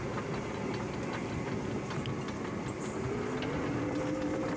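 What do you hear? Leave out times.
Electric Polaris utility vehicle with a 72-volt AC motor driving over dirt: rolling, rattling chassis noise that slowly grows louder.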